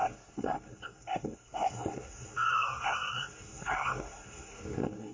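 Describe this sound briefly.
Hunting dog giving short, repeated yelps and bawls while working a trail through brush, with crackling of dry brush in between.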